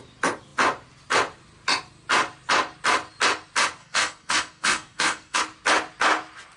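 Hammer driving a nail into a wooden board: a steady run of about seventeen sharp blows, roughly three a second, stopping about six and a half seconds in.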